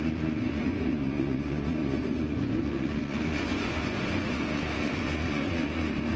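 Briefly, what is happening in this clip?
Dance-performance soundtrack: a loud, steady drone with sustained low tones under a dense, rumbling, engine-like texture.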